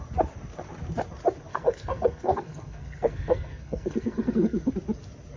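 A flock of chickens clucking softly as they peck at feed: short, separate clucks every fraction of a second, with a quicker run of low clucks about three and a half seconds in.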